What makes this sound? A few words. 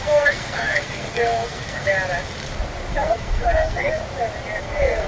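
voice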